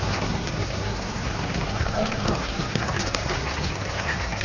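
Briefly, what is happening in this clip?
Fish curry gravy boiling hard in a pan: a dense, steady bubbling and popping.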